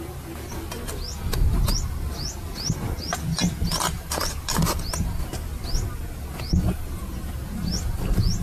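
A small bird repeating a short, high, rising chirp about twice a second, over scattered sharp clicks and knocks of stone. One loud knock comes about six and a half seconds in.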